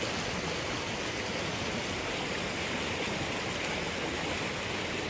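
A mountain stream pouring into a deep rock pool, a steady rushing of churning white water with no breaks.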